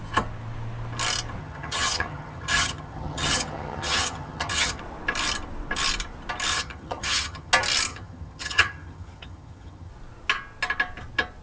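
Ratchet wrench with an 18 mm socket run down on the castle nut of an outer tie rod end. Each back stroke gives a short burst of pawl clicks, a stroke every half second or so, then a pause and a few last strokes near the end.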